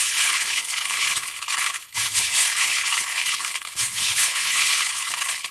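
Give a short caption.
Plastic pearl beads rattling and clattering against each other and the plastic bowl as a hand stirs them, a dense continuous rattle.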